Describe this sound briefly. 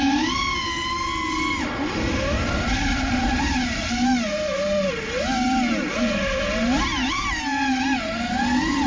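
Brushless motors and propellers of an FPV freestyle quadcopter whining, their pitch rising and falling constantly with the throttle.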